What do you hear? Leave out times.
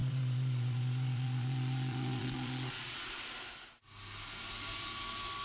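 CNC machining center milling a metal block with an end mill.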